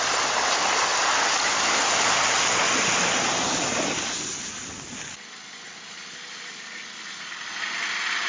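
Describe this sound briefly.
Mitsubishi L200 pickup driving through slushy, water-filled mud ruts, its engine and the splashing of mud and water growing loud as it comes close.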